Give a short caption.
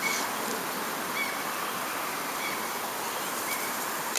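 A Falco Storm traditional bow shooting an arrow.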